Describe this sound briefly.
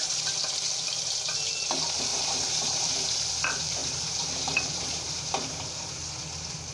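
Wet ground masala paste sizzling in hot oil in a steel kadhai as it is poured in and stirred with a steel spoon.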